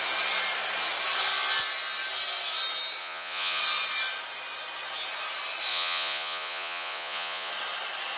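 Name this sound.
mitre saw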